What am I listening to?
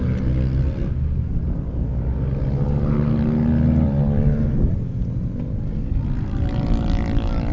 Soundscapes > Other
Supermoto Polish Championship - May 2025 - vol.10 - Racing Circuit "Slomczyn"
Recorded on TASCAM - DR-05X; Field recording on the Slomczyn racetrack near Warsaw, PL; Supermoto Championship.